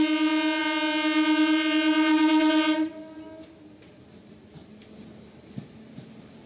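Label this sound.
train horn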